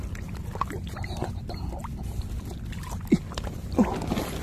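Shallow muddy paddy water sloshing and squelching around the base of rice plants, in small irregular splashes, with one sharper splash or squelch about three seconds in.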